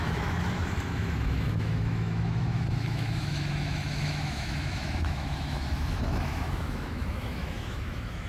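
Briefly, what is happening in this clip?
Road traffic on a wet street.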